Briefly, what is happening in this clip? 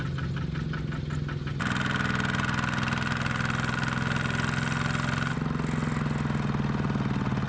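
Kubota walk-behind tractor's single-cylinder diesel engine running under load, its pitch rising and falling repeatedly as it is revved to drive the tractor and its trailer out of deep mud. A high steady whine joins in for some stretches, and the sound changes abruptly several times.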